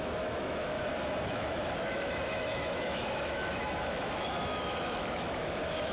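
Steady outdoor stadium ambience: a continuous noisy crowd murmur with no clear voices, joined from about one and a half seconds in by faint high thin tones.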